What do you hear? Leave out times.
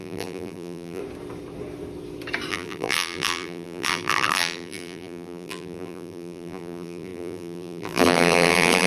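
A few light clicks and knocks.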